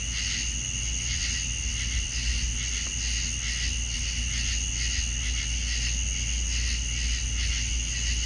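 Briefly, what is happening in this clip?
Night chorus of crickets trilling steadily at two high pitches with a fast pulsing texture.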